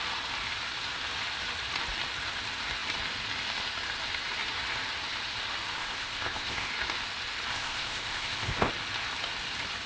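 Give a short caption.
Pork rib chops sizzling in oil on a hot flat griddle as they are seared.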